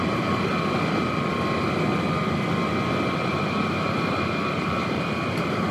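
Steady rush of wind and road noise on a hood-mounted camera as the vehicle drives at speed, with a constant whine over it.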